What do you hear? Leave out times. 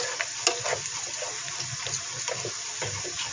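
Thinly sliced onions deep-frying in mustard oil, a steady crackling sizzle with many small pops, stirred with a spoon now and then as they are fried until brown.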